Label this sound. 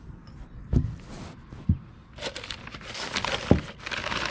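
paper rustling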